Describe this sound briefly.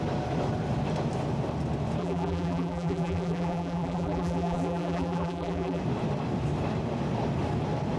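Nishitetsu limited express train heard from inside the passenger car while running: a steady low rumble and rattle of the car, with scattered clicks from the wheels on the rails.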